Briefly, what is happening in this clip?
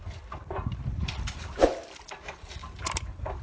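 Wind rumbling on the microphone aboard a sailboat under way, with scattered clicks and knocks.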